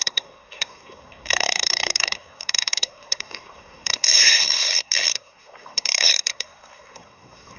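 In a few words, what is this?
fishing reel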